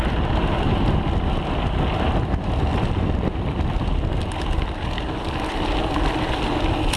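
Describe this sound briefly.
Wind rushing and buffeting the microphone of a camera carried on a mountain bike descending a trail, with occasional knocks and rattles from the bike over rough ground.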